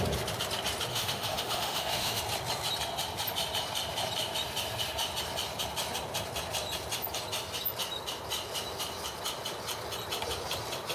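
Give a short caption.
Roundhouse Silver Lady 16mm scale live steam locomotive running with wagons, its exhaust chuffing in a quick, even beat.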